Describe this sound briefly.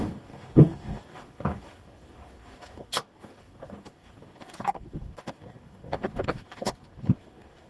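Workshop clamping of a glued wood lamination.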